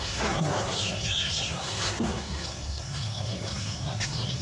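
Birds chirping and calling over a steady low hum, with a single sharp knock about two seconds in.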